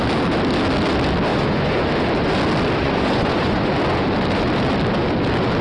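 Loud, steady rushing noise of a car on the move, wind on the microphone mixed with road noise, with no clear engine tone standing out.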